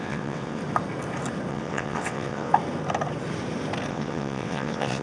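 Small metallic clicks and scrapes from a hand tool worked around a fitting on a German magnetic mine, irregular, the sharpest about two and a half seconds in, over a steady rush of wind.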